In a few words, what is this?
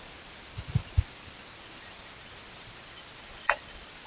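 click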